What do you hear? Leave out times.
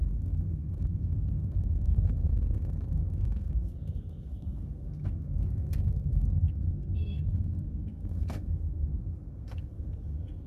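Steady low road-and-engine rumble of a car driving, with a few faint high beeps and occasional clicks.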